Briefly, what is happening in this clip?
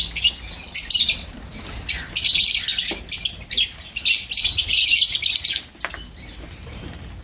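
A flock of lovebirds (Agapornis) chattering.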